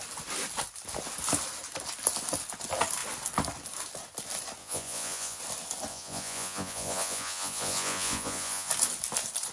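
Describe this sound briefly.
Irregular small clicks, taps and rustles of a diamond painting kit being handled: the printed canvas and its plastic film moved and touched while it is searched over.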